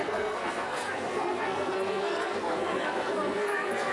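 Crowd chatter: many people talking at once in a dense, steady babble.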